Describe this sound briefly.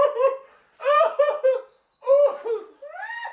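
A man and a woman laughing hard with their mouths full of marshmallows, in runs of quick, high-pitched laugh pulses with short breaks between them.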